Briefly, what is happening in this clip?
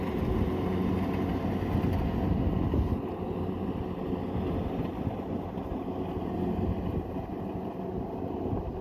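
Kubota DC-70 rice combine harvester running steadily while harvesting, with an even engine hum.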